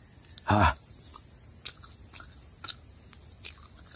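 A man's short vocal exclamation with falling pitch about a second in, a reaction to the bitter taste of the chewed leaves. Under it runs a steady high insect drone, with a few faint clicks.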